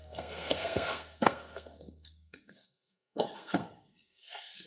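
Packaging being handled inside a cardboard shipping box: rustling with a few light knocks and clicks as the contents are lifted out.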